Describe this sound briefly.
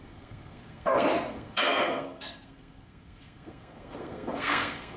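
Metalwork under a car.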